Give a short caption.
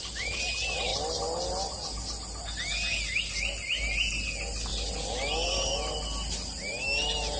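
Birds calling.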